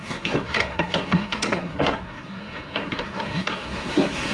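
Wrench clicking and scraping against metal in an irregular run of short, sharp taps as it is fumbled onto the 13 mm nut of a Land Rover Discovery 3 TDV6 alternator's positive terminal.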